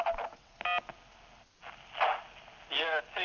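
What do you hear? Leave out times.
Speech heard over a telephone line, thin and muffled, as on an answering-machine message, with a few short beeps among the words.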